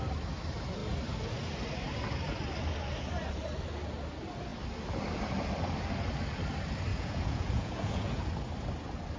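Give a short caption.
City street ambience.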